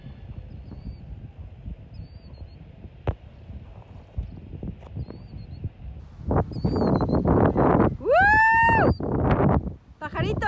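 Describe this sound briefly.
Gusty wind buffeting the microphone in irregular loud rushes.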